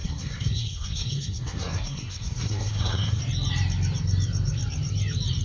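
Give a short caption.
Chickens in the background.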